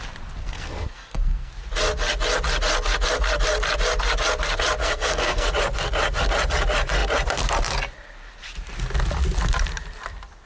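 Folding pruning saw cutting through a fallen deadwood log in fast, even back-and-forth strokes, about five a second. The sawing starts about one and a half seconds in and stops about seven and a half seconds in, followed by a brief last rasp of the blade.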